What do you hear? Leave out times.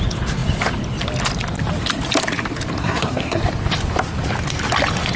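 Muddy water sloshing and splashing as live fish thrash in a plastic bucket, a rapid irregular string of wet slaps and splashes.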